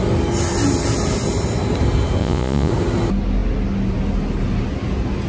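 Passenger train running on the tracks: a steady rumble and hum, with a short high hiss about half a second in and an abrupt change in the sound a little past halfway.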